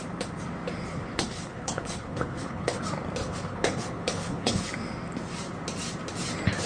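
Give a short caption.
Palette knife mixing oil paint on a wooden palette: faint, irregular scrapes and small clicks of the blade on the board.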